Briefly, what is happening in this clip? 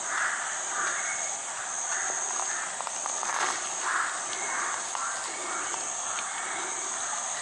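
Jungle ambience.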